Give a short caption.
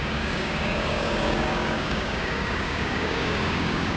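Street traffic running steadily.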